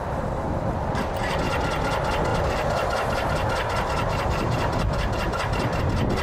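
Bullit Bluroc motorcycle engine running at a low idle, with a rapid, even ticking of about seven beats a second that sets in about a second in. The engine tends to stall at low revs after sitting for a couple of weeks, which the owner thinks needs a little running in.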